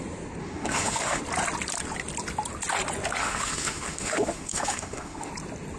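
Shallow seawater splashing and sloshing as it is stirred by hand and gear. An irregular run of small splashes starts about a second in and dies down about five seconds in.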